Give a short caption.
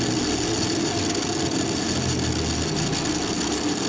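Molnija 18-jewel mechanical pocket watch ticking steadily over a low background rumble.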